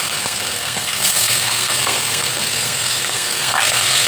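Whole fish shallow-frying in hot oil in a wok: a steady sizzle with fine crackles. A metal spatula scrapes under the fish to turn them, giving louder bursts about a second in and again near the end.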